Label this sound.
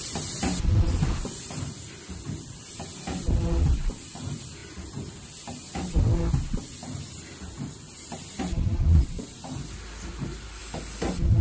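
production line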